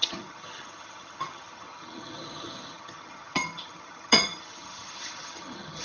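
Metal spoon clinking against a ceramic bowl: several sharp chinks with a short ring, the loudest about four seconds in.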